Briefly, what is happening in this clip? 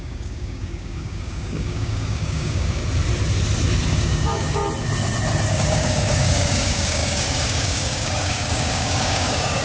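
Amtrak Auto Train passing through the station at speed without stopping.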